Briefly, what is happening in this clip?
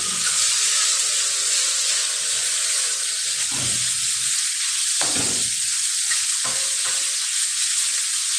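Ground meat frying in a metal wok over a gas flame, with a steady sizzle. Now and then a ladle scrapes and knocks against the pan as it turns the meat.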